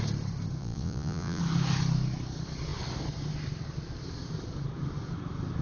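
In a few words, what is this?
motor vehicle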